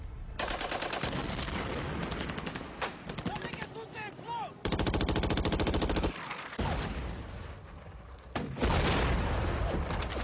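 WWII war-film battle soundtrack: repeated bursts of rapid machine-gun fire. The longest and loudest burst comes about four and a half seconds in, and another heavy spell of fire follows a few seconds later.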